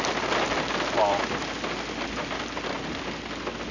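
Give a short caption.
Steady rain pattering, with a few sharper drop hits.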